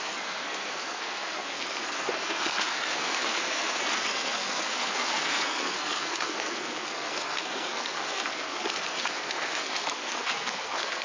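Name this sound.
floodwater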